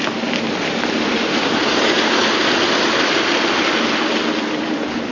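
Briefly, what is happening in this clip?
Mountain bike ridden on a rough, gritty road.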